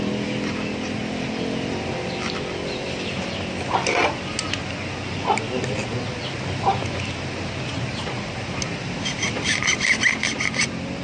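Chickens clucking in the background, with a run of light, sharp metallic clicks and scrapes near the end from a steel tool worked against an aluminium motorcycle piston.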